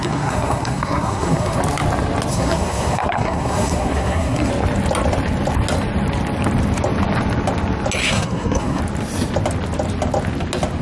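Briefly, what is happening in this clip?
A pot of vegetable soup simmering: a steady hiss with scattered small pops and clicks, and now and then a metal ladle clinks against the aluminium pot.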